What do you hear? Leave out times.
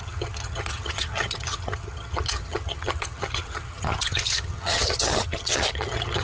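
Close-miked eating: noodles slurped from a cup of soup, wet chewing and bites into soft steamed buns, as an irregular run of smacks and crackles.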